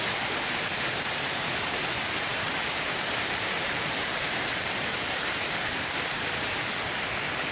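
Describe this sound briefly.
Heavy rain falling steadily on wet pavement, lawns and trees.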